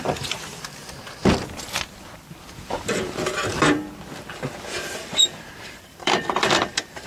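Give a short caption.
Entry door of a slide-in truck camper being worked open: a handful of separate clicks, knocks and rattles from the latch and door.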